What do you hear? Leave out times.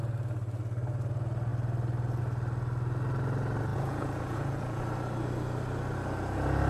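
Small motorcycle engine running steadily while being ridden.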